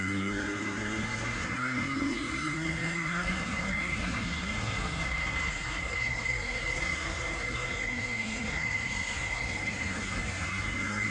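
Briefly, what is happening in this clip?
Single-cylinder 125cc two-stroke Rotax Junior Max kart engine heard on board.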